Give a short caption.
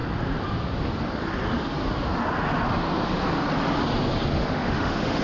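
Street traffic on wet pavement.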